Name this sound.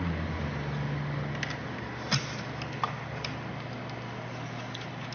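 screwdriver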